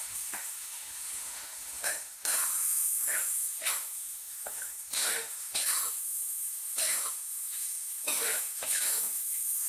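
Cubed raw beef sizzling as it fries in hot oil and sautéed spice paste in a metal wok. From about one and a half seconds in, a metal spoon scrapes and clinks against the wok roughly once a second as the meat is stirred.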